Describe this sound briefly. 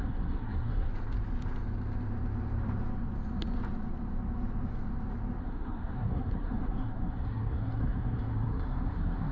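Steady engine hum and road noise inside a moving bus, with a few faint clicks or rattles.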